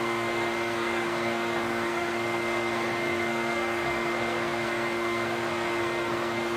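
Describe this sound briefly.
Echo backpack leaf blower's two-stroke engine running at a steady speed, with a steady whine over the rush of air.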